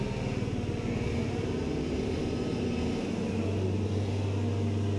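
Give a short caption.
Several go-kart engines running together at close range, their pitches wavering and overlapping as they idle and rev.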